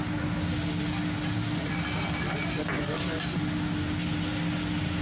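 Seafood sizzling on a hot teppanyaki steel griddle while metal spatulas scrape and turn it. Two sharp metal clicks about half a second apart come a little past halfway.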